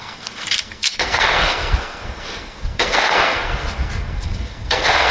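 9mm pistol shots fired slowly: two close together about a second in, then single shots about two seconds apart. Each shot is followed by a long echoing tail.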